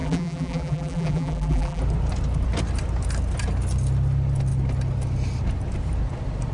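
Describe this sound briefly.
Vehicle engine running at low speed, heard from inside the cab, its low drone shifting in pitch with the throttle. Frequent knocks and rattles from the cab and loose items as the vehicle bumps over a rough, muddy dirt track.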